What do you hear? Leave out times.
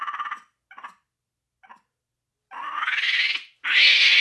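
Monkey chattering angrily: several short, separate calls.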